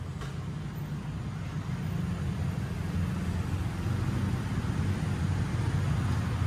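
Scooter and motorcycle engines running in slow, jammed traffic inside a narrow concrete underpass: a steady low rumble that grows gradually louder.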